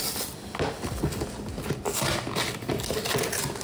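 Cardboard gingerbread-house kit box being handled and opened: rustling of the carton and its flaps, with a few sharp knocks, the loudest about two seconds in.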